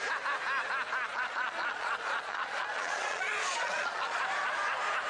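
Several congregants laughing at once in a charismatic revival meeting, the so-called holy laughter: rapid, rhythmic 'ha-ha-ha' peals from more than one voice overlapping without a break.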